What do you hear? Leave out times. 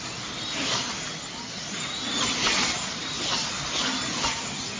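Slot cars racing on a large multi-lane banked track: electric motors whining in quick rising and falling sweeps as cars come past, one after another, over a steady rushing noise.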